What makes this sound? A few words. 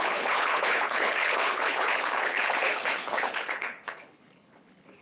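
applause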